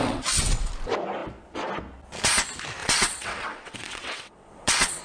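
Metal lids clanging: a series of about six sharp metallic hits at uneven intervals, some ringing on briefly.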